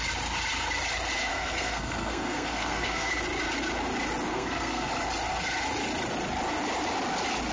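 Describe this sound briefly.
Airbus EC135 air-ambulance helicopter descending to land, loud and steady: the whine of its turbine engines over the beating of the main rotor.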